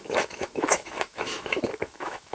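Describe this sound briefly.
Close-miked chewing of a mouthful of steak: a steady run of wet mouth noises with many sharp, irregular clicks.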